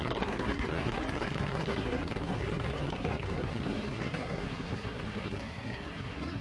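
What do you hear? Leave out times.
Yamaha R1 crossplane-crank inline-four with Yoshimura carbon silencers and no catalytic converter, running at track speed under wind rush on the onboard microphone.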